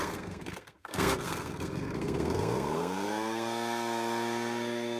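Ryobi BP42 backpack leaf blower's two-stroke engine starting. A second or so of loud rough noise comes first, then the engine catches, its pitch rises and it settles into a steady run.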